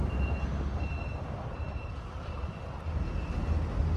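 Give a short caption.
Road traffic on a wide multi-lane road: vehicles passing with a low rumble that swells several times.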